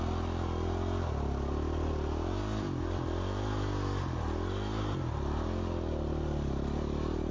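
Dirt bike engine running under load on a steep trail climb, its revs dipping and rising several times in the middle as the throttle is worked.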